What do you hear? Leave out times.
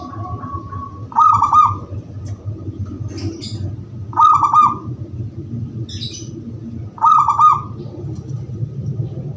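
Zebra dove (perkutut) cooing.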